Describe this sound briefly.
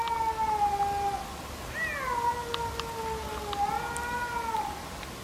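Cats caterwauling in a standoff before a fight: long, drawn-out wavering yowls, the threat calls of rival cats.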